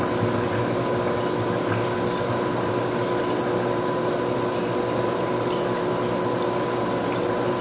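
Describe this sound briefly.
Reef aquarium running: steady bubbling, trickling water with a constant hum of fixed tones underneath.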